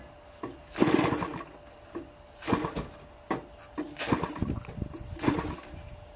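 Small gasoline engine of a large RC model plane being flipped over by hand at the propeller, firing in about six short, irregular bursts of a few strokes each without catching and running steadily.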